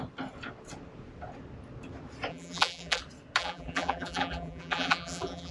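Light, irregular clicks and taps of plastic as fibre tubes are pressed into the tabs and holders of a fibre enclosure's splice tray.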